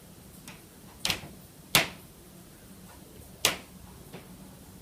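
Sharp bangs from the upstairs apartment heard through the ceiling: three loud knocks about a second and a half, two and nearly three and a half seconds in, the second the loudest, with a couple of fainter taps between them in an otherwise quiet room.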